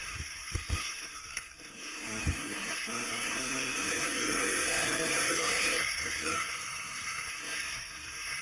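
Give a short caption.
KTM 150 SX two-stroke motocross engine being ridden hard, its pitch climbing and dropping back again and again as it is revved out and shifted.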